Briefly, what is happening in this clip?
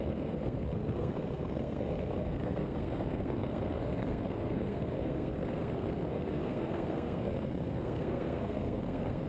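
Motorcycle riding steadily at road speed, heard from a camera mounted on the bike: a loud, even rush of engine and wind noise with no changes in revs.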